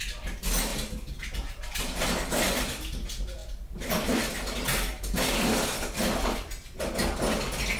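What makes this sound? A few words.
handling clatter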